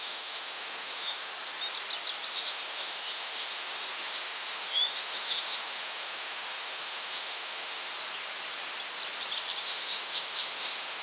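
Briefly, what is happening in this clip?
Forest ambience: insects keep up a steady high-pitched drone and a run of quick, evenly spaced chirps, while small birds sing short bursts of rapid notes several times.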